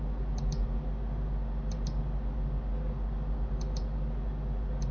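Computer mouse clicking four times, each click a quick double snap of button press and release, over a low steady hum.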